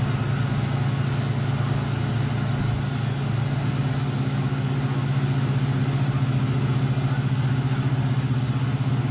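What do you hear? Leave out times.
Diesel engine of a slipform curb-and-gutter machine running steadily as the machine extrudes a concrete curb: a loud, even drone with a strong low hum.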